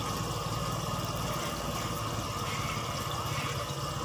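A small engine running steadily at idle, a low even hum.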